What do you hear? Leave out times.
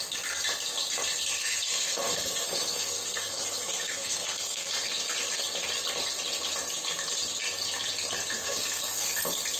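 Raw mutton pieces sizzling and crackling in hot oil and ghee in an aluminium handi as they are dropped in: a steady hiss dotted with small pops.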